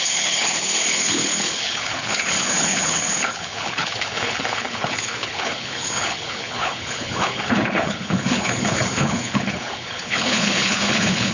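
Building demolition work: a run of irregular knocks, scrapes and rubble clatter, with a louder stretch of rushing noise near the end.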